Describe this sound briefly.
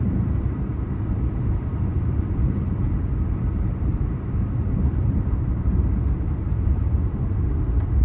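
Steady low road rumble of a car driving at speed, heard from inside the cabin: tyre and engine noise, swelling slightly now and then.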